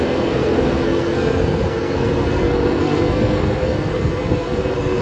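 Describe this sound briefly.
Triumph Explorer 1200's three-cylinder engine running steadily on the move, its pitch drifting gently up and down, under a heavy wash of wind and road noise.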